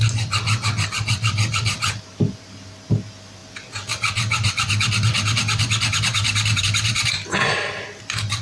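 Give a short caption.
Small hand file rasping along the edge of a thin pure (.999) tin pendant in rapid short strokes, taking off the sharp cut edges.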